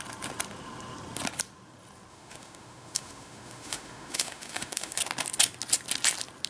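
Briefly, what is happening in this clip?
Irregular dry scratching, crackling and clicking from a Dorcus titanus typhon stag beetle and a Hercules beetle grappling on a bark-covered log, their claws scraping and catching on the bark. The sounds come in flurries.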